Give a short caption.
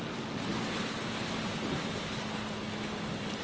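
Choppy surf and breaking wake with wind buffeting the microphone, under the low steady drone of a motor yacht's engines running past, the drone dropping slightly in pitch as it goes by.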